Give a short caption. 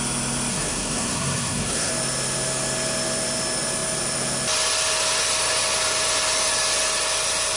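Steady machinery noise around a cargo aircraft: a held whine over a rushing hiss.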